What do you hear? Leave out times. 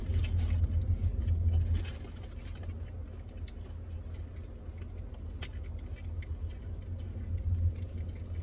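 Close-up eating sounds.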